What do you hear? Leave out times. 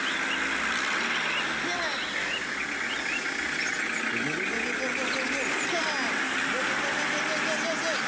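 A miniature model tractor's motor runs steadily as it hauls a loaded trailer.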